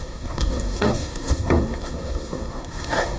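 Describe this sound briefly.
A metal spoon stirs and scrapes sticky toasted corn kernels coated in thickened panela syrup around a metal pot, giving a few sharp scrapes and clicks at irregular moments. The kernels are being kept moving so the caramel does not set into one block and they come away loose.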